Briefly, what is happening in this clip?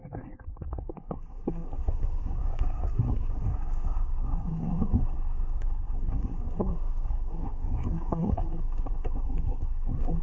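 Sea water sloshing and gurgling around a GoPro camera as it is dipped in and out of the water, with a steady low rumble.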